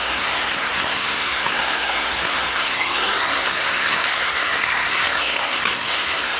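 Strings of firecrackers crackling in a steady, rapid run of pops, with one single louder bang about five and a half seconds in.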